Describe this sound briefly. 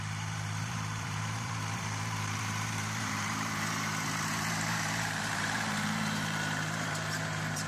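Mini tractor's diesel engine running steadily under load while it pulls a single-furrow plough through unbroken sod.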